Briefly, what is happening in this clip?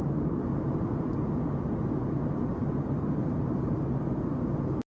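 Steady motor vehicle noise: an engine hum under road noise.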